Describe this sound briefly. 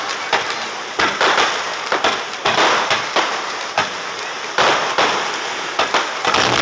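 Aerial fireworks going off: a quick, irregular string of shell bursts and pops.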